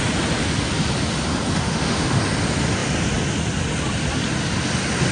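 Gentle ocean waves breaking and washing up on a sandy beach: a steady surf wash with no single loud break.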